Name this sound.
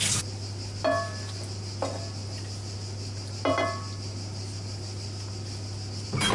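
boiling water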